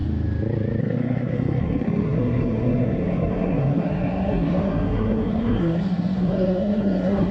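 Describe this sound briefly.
Kawasaki Ninja 400's parallel-twin engine heard from onboard, its revs rising and falling several times as the bike accelerates out of corners and slows into them. Wind rushes over the microphone, loudest while the revs are highest.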